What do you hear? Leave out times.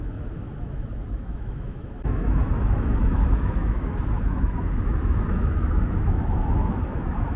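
City street ambience: traffic and general street noise with a steady low rumble.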